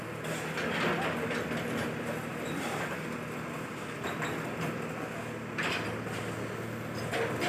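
JCB backhoe loader's diesel engine running steadily while it digs, with several rough scraping sounds as the bucket works into the soil and stones.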